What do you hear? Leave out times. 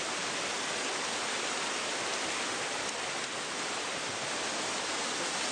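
Mountain stream cascading over rocks, a steady, even rush of water.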